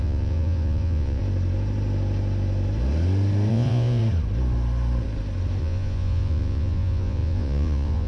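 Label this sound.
motorcycle engine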